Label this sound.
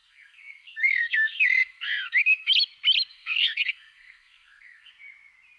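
bird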